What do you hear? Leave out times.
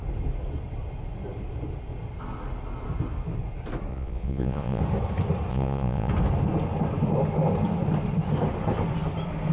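Running noise inside a moving Twilight Express 24-series sleeper car: a steady low rumble with the clatter of wheels over rail joints.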